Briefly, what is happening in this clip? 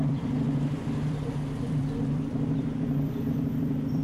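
A vehicle engine running at a steady idle.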